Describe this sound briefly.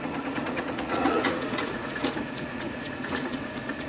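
Small metal lathe running, its drive and gears giving a steady mechanical clatter as the chuck spins up.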